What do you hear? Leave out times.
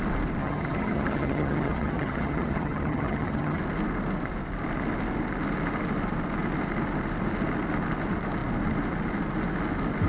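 Heavy rain of a summer thunderstorm, heard from inside a moving car: a steady hiss of rain on the windshield and tyres on the wet road.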